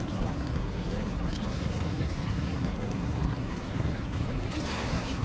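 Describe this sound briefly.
Steady rush of flowing water.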